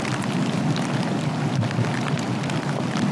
Auf dem Sand, Dresden, Germany - (437 ORTF) Drizzle rain on a windy Sunday afternoon
Recorder left in a slight drizzle, so there is plenty of peaks coming from recorder housing getting hit by raindrops.
Recorded with Sony PCM D-100.
Sachsen, Deutschland, 2 December 2018, 15:40